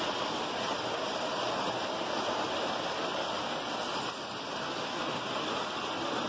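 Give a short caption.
Three-rail O-gauge model trains running on metal track close by: a steady rushing rumble of wheels on rails and electric motors.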